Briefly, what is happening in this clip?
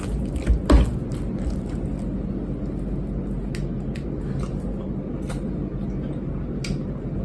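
Metal spoon stirring thick mashed potatoes in a stainless steel pot.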